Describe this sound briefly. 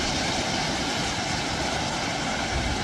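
Sea waves surging and breaking over rocks: a steady rush of surf.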